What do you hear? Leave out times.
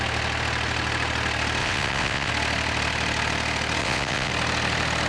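David Brown 885 tractor's three-cylinder diesel engine running steadily while driving a Howard Rotavator through maize stubble, growing a little louder as it comes close.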